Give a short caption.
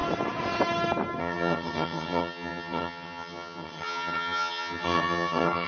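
Highland bagpipe playing a slow tune: long held notes that step from pitch to pitch, with quick grace-note flicks between them.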